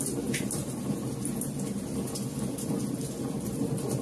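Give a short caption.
Wood fire burning in a fireplace: a steady low rush of flames with sharp crackles and pops of the burning logs scattered throughout.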